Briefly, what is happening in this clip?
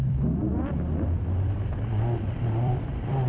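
Drift car's engine heard from on board: idling.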